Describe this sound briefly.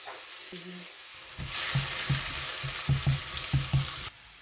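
Chopped onion sizzling as it drops from a wooden board into hot oil in a non-stick frying pan.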